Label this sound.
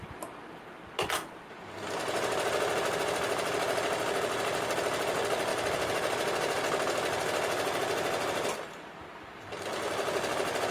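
sewing machine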